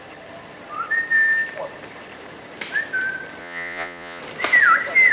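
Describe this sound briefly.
Whistling: a string of short whistled notes, some held on one pitch and others sliding downward, coming at uneven intervals.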